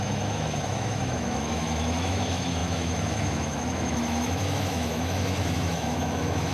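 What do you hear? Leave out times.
Line trimmer's engine buzzing steadily in the background, its pitch wavering up and down as it runs.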